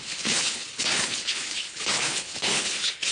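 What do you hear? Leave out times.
Plastic stretch wrap and brown kraft packing paper being pulled, torn and crumpled off a large boxed grill guard.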